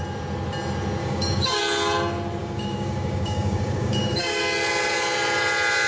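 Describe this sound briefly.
Diesel locomotive's air horn sounding the grade-crossing signal: long, long, short, long.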